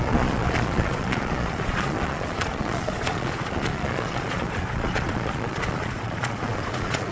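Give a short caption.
Swimmers doing freestyle in a pool: arm strokes and kicks churning the water, with a steady wash of noise and many short, sharp splashes.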